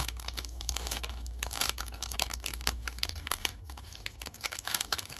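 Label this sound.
card pack wrapper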